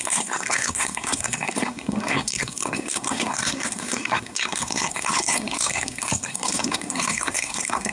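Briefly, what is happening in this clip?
Close-miked eating of spicy tteokbokki and pasta noodles in a creamy sauce: wet, sticky chewing clicks throughout.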